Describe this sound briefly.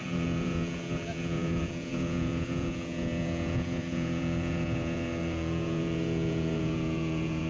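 Motorboat engine running steadily at speed while towing an inflatable donut ride, over the rush of wake and spray.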